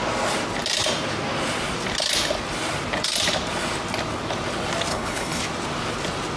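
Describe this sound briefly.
Socket ratchet clicking in short bursts on each back-swing while loosening the oil filter housing cap with a 32 mm socket.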